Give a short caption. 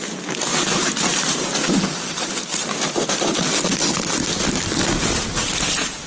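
Aluminium foil jacket of an insulated flexible ventilation duct crinkling and rustling as it is handled and pulled back from the insulation. The crinkling comes unevenly, louder and softer by turns.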